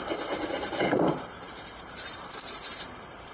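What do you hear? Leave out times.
Quick, rhythmic scrubbing on the small steel blade of an old pocket knife, first with a toothbrush, coming in spurts with short pauses.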